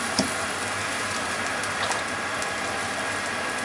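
Steady hiss of a gas hob burner under a frying pan, with a couple of faint light clicks as cooking oil is poured into the pan.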